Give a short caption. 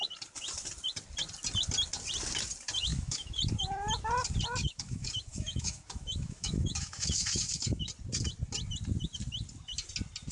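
Chicks peeping over and over in short, high cheeps, with a hen clucking among them.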